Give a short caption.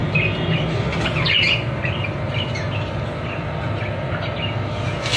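Budgies chirping: short, scattered chirps over a steady low hum.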